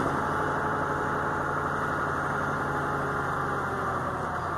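A motor vehicle engine running with a steady hum. It comes in suddenly at the start, holds for about four seconds and eases off near the end.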